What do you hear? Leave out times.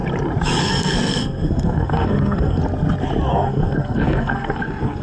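Scuba diver breathing through a regulator underwater.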